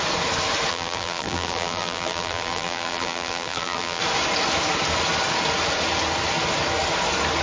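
Onion-tomato masala bubbling and sizzling in hot ghee in a pot, with raw chicken pieces being added to it. There is a single sharp knock about one and a half seconds in.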